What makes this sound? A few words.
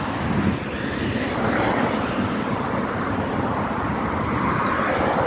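wind noise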